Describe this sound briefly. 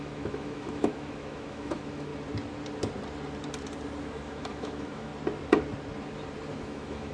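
Scattered light clicks and taps of a small hand tool and wire leads working a plastic screw terminal block during wiring.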